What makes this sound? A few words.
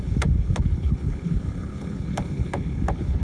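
hatchet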